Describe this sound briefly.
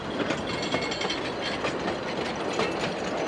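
A narrow-gauge forest railway train hauled by the Amamiya No. 21 steam locomotive runs past close by, its wheels clicking over the rail joints.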